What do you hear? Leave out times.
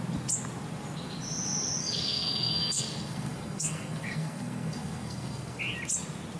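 Birds chirping: short, sharp, high chirps scattered throughout.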